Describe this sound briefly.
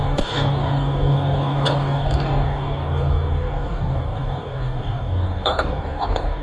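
Metal transmission parts and tools being handled on a bench: scattered clicks and clinks.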